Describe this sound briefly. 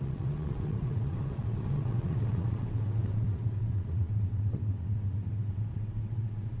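Car running on a wet road, heard from inside the cabin as a steady low rumble.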